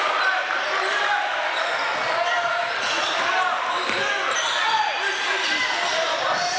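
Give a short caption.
Basketball bouncing on a hardwood gym floor amid many overlapping, unintelligible voices of players and spectators, echoing in a large hall.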